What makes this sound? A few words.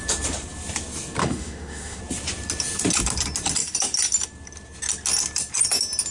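handling noise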